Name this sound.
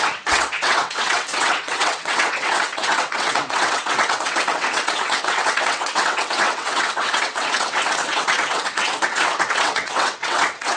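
applause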